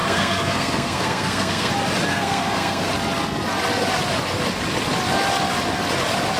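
Steady wind noise on the microphone over the river, with scattered distant shouts from spectators on the bank.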